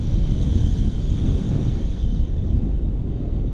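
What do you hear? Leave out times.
Airflow buffeting the camera's microphone in flight under a paraglider, a loud, steady, low rumbling rush of wind noise.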